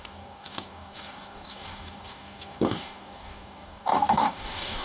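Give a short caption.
Light clicks and a few sharp taps of small tools being handled.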